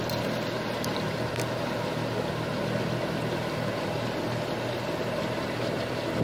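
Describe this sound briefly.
Carolina Skiff's outboard motor running steadily underway, with wind and water noise from the moving hull.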